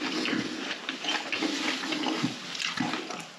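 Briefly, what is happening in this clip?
Close-miked mouth sounds of a man biting and chewing fresh fruit slices: dense, irregular clicks and smacks all through.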